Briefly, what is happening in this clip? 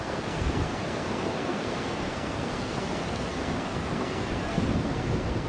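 Typhoon-driven heavy surf: a steady rush of breaking waves mixed with wind, with irregular low gusts buffeting the microphone.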